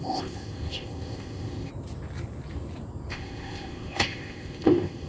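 Footsteps walking along a path, about two steps a second, with a sharp click about three and a half seconds in and a short, louder knock-like sound just before the end.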